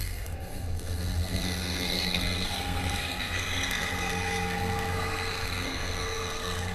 Sound effects > Other
Bowing metal stairs with cello bow 7
Bowing the metal part of the staircase in our apartment building. It's very resonant and creepy.
atmospheric, bow, eerie, effect, fx, horror, metal, scary